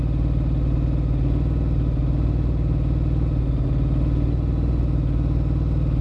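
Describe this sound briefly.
Ducati Monster 1100 EVO's air-cooled L-twin running through a Termignoni exhaust.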